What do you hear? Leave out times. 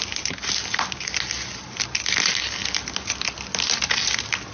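Slime with a dried, crispy crust being squeezed and broken with the fingers: a dense run of crackles and crinkles. After a brief cut, palms press again and again into a tray of crusted slime, each press giving a burst of crackling.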